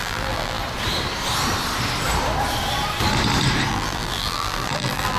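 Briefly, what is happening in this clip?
Brushless electric 1/10-scale RC buggies racing on a carpet track: a steady mix of motor whine and tyre noise, with indistinct voices in the background and a few knocks.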